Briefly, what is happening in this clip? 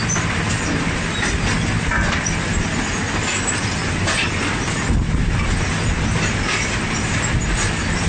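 Potato harvester running: a steady low drone from the machine, with frequent knocks and rattles as potatoes tumble over its web conveyor and picking table.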